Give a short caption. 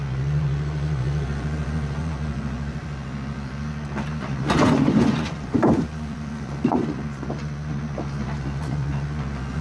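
A forwarder's diesel engine runs steadily while its hydraulic crane loads logs.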